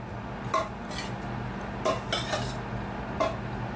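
Stainless-steel pot clinking with metal-on-metal knocks as cooked pasta is dished out of it onto a plate: five or six sharp ringing clinks at uneven intervals, over a steady low hum.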